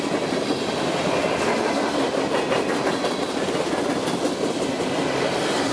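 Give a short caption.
Freight train cars rolling past at close range: steady wheel and rail noise with a clickety-clack rhythm over the rail joints. Faint high wheel squeals come and go.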